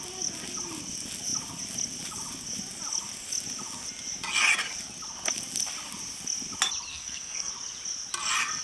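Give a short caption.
Paratha frying in ghee on an iron tawa, with a metal spatula scraping and pressing it.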